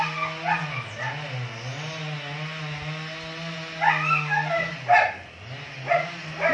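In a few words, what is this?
dog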